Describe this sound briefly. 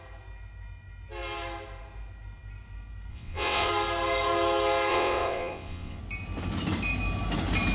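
Diesel freight locomotive air horn blowing a long, a short and a long blast for a grade crossing.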